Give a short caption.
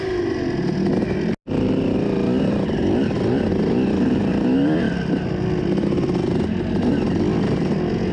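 Enduro dirt bike engine running close up under the rider, its revs rising and falling over and over as the throttle is worked along a rough trail.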